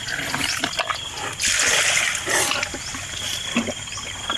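Wet splashing and dabbling in shallow water and mud, loudest for about a second near the middle, with a few scattered small taps.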